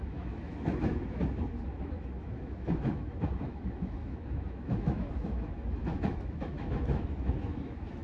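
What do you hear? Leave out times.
Running sound of a JR 209 series 2100-subseries electric commuter train, heard inside the passenger car.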